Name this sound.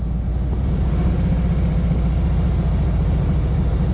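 motorcycle engine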